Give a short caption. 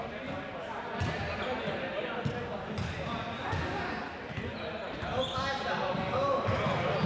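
Many players talking and calling out at once, with balls bouncing and thudding on the hard floor of a large sports hall, the whole mix echoing in the hall.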